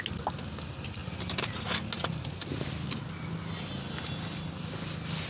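Soapy water poured from a plastic bottle onto a car door sill and wiped with a microfibre cloth: faint dripping and splashing with scattered small clicks.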